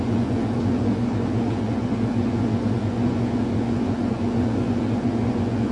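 A steady low hum with an even hiss behind it, like a fan or an electrical appliance running.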